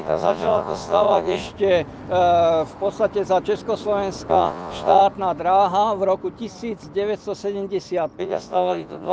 Unedited recording of a talk about local neighbourhood.
13 June 2014, 19:58